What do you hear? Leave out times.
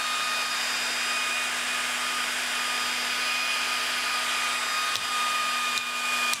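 Small electric cooling fan of a diode laser module switching on and running with a steady whine while the laser is fired in focus mode.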